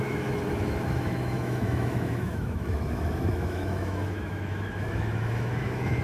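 Caterpillar 990 wheel loader's diesel engine running steadily under load as the loader lifts and tips its bucket into a dump truck.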